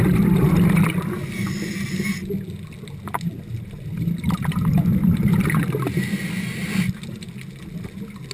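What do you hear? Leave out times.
A scuba diver breathing through a regulator underwater.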